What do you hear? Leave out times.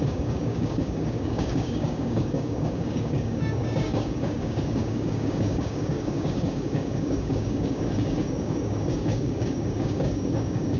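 Train running at speed, heard from on board: a steady rumble of wheels on rails with frequent sharp clickety-clack over the rail joints.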